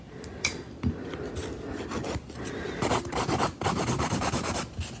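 Hand nail file rasping across a gel-coated fingernail in back-and-forth strokes. They start faintly about one and a half seconds in and settle into a steady rhythm of about four strokes a second.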